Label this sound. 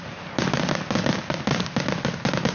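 fireworks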